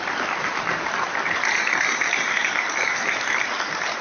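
A large seated audience applauding, many hands clapping steadily.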